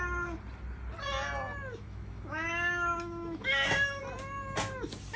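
A domestic cat meowing about six times in a row, begging for food, with the third meow held longest.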